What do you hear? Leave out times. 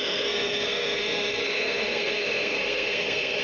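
RC model excavator's electric hydraulic pump whining steadily.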